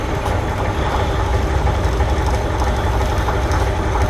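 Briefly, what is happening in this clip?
Diesel switching locomotive idling with a steady low rumble.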